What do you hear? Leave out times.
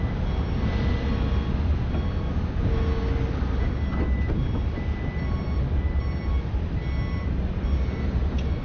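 Heavy diesel earthmoving machinery (excavators and dump trucks) running with a steady low rumble, while a reversing alarm beeps repeatedly.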